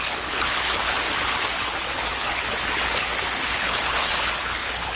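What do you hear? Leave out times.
Dense pattering and splashing of hundreds of small koi, about 5 to 6 inches long, churning at the water's surface, like heavy rain on a pond.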